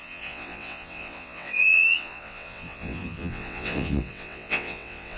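Pigeons' wings flapping as several birds take off from the ground, in low fluttering swells from about two and a half seconds in. A short, high, rising chirp sounds once about one and a half seconds in.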